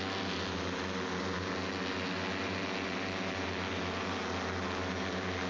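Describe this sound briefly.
Electric multirotor eVTOL's propellers and motors (EMAV single-seater) giving a loud, steady drone whose pitch shifts as the throttle changes.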